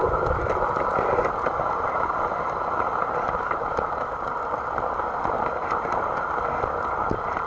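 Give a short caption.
Gauge 1 model train running along its track, heard from on board: a steady hum of the running gear with scattered sharp clicks of wheels on the rails.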